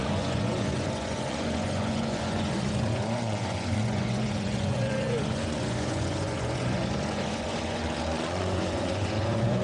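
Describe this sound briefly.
Several demolition derby cars' engines running and revving together, their pitches rising and falling over one another.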